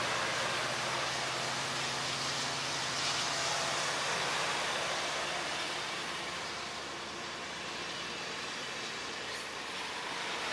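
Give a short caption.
Amtrak Pacific Surfliner bilevel passenger cars rolling past at close range: a steady rumble and hiss of steel wheels on the rails.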